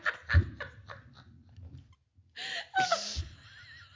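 People laughing in short, breathy bursts, with a low thump about half a second in.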